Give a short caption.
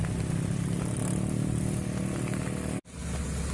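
Diesel truck-and-trailer rigs and motorbikes passing on a road, with a steady low engine rumble.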